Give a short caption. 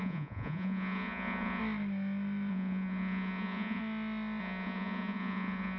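Sport motorcycle engines riding along a road with heavy wind rush.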